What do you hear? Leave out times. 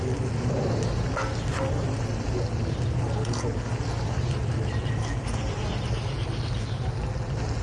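Hilsa curry simmering softly in a clay pot on a clay stove, over a steady low background noise, with a few sharp clicks of a knife slitting green chilies over a steel bowl.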